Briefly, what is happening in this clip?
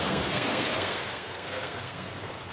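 Sea waves surging and washing through the gaps between coral rocks at high tide, with wind buffeting the microphone.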